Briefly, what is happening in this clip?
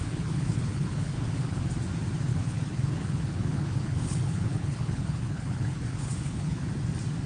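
Steady low rumbling background noise, unchanging throughout.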